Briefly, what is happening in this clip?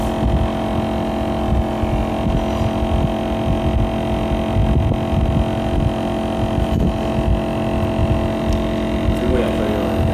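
A steady hum with several fixed tones, from a powered bench tool running. Frequent soft, irregular low thuds and knocks from handling sound under it.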